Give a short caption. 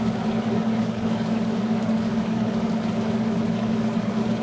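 A steady motor hum from a kitchen exhaust fan, with chicken wings sizzling in a wok underneath.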